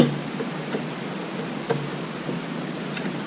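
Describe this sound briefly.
Scattered light clicks and taps from 3 mm bolts being tightened by hand with a bare screwdriver bit into the rail of an acrylic lid.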